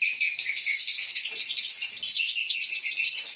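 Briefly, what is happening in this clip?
Edible-nest swiftlets twittering: a dense, high-pitched, continuous chorus of swiftlet calls filling a swiftlet house.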